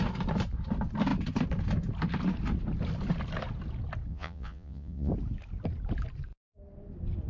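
Water splashing and sloshing around someone moving through shallow reef water, full of short crackling splashes. It cuts out abruptly for a moment about six and a half seconds in and comes back quieter.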